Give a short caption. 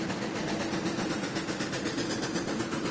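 Steam locomotive working hard under load.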